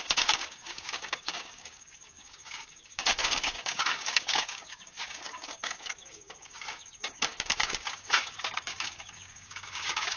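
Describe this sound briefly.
Thin rusty galvanized iron sheet being handled and worked, rattling and scraping, with scattered sharp taps and clicks.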